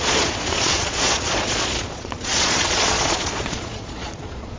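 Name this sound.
footsteps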